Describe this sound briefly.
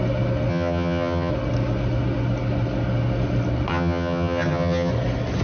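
Steady low mechanical hum in a small room.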